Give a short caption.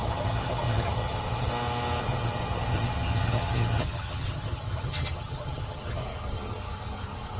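TIG welding arc.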